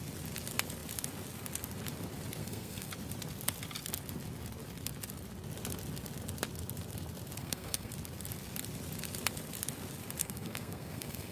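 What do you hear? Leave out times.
Fire burning in a small camp stove: a steady low rush with sharp, irregular crackles and pops.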